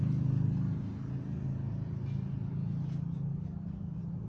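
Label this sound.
engine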